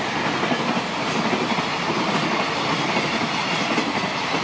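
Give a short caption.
JR Freight container train passing.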